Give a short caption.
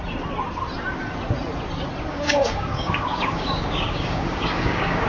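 Outdoor ambience with birds calling: a few short chirps and glides over a steady low background noise.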